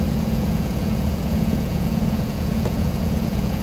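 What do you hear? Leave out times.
A vehicle engine idling steadily, a low even rumble.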